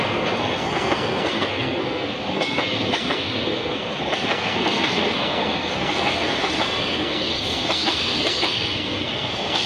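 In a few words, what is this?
freight train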